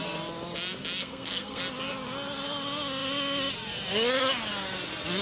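Small two-stroke petrol engines of several 1/5-scale RC cars revving as they race, their pitch rising and falling with the throttle. The loudest rev rises and falls about four seconds in, as one truck runs close by.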